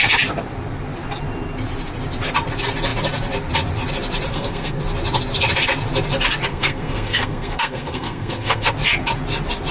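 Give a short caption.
A toothbrush scrubbing an induction cooker's switch-panel circuit board in quick strokes.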